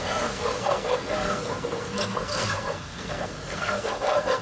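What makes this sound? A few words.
frying pan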